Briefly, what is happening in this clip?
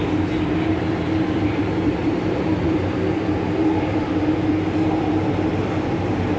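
Running noise inside a Hong Kong MTR Island Line M-Train car in a tunnel.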